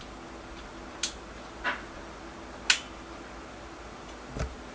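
Four sharp, separate clicks of small metal bicycle parts and tools being handled during rear brake assembly, the third the loudest, over a faint steady hum.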